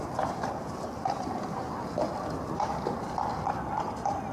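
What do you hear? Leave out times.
Hoofbeats of a horse trotting on an indoor arena's sand footing: a regular run of soft footfalls.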